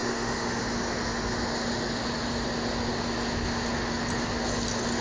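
A steady mechanical hum: one constant low drone under an even rushing noise, unchanging throughout.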